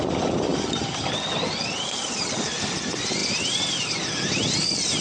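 A fly reel whining in surges that rise and fall in pitch, three or four times, as line runs on and off the spool while a hooked mackerel tuna is fought on the fly rod.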